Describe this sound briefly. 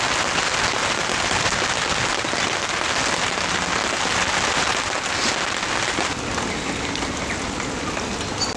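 Rain pattering on a tarpaulin shelter roof, a dense hiss full of sharp drop hits.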